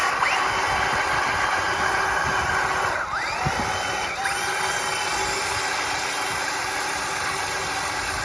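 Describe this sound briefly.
The small electric drive motors of a Spin Master All-Terrain Batmobile RC truck whine steadily as its wheels churn and splash through shallow pond water.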